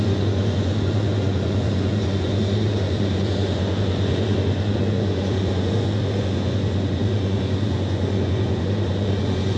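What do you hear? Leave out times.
Jet engines of a taxiing Boeing 737 airliner running steadily, a constant whine and rumble.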